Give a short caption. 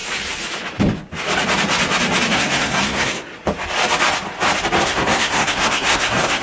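Sponge scrubbing a wet bathtub surface: a steady, rough rubbing that stops briefly a few times.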